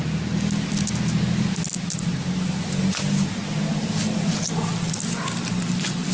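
Chunks of coloured ice being picked up and handled: scattered light clicks and taps, the sharpest about one and a half seconds in, over a low steady hum.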